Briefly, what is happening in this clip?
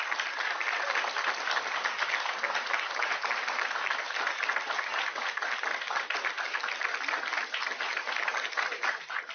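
Audience applauding.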